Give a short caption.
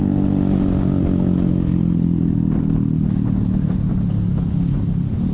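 Benelli TRK 502X's parallel-twin engine heard from the rider's seat while under way, its pitch climbing and easing with throttle and gears.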